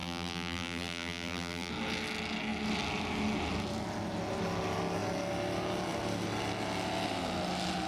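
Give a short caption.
Offshore racing powerboats' engines running hard as the boats accelerate past one after another. Several engines overlap at a steady level, and their pitch rises and falls again and again as each boat throttles up and goes by.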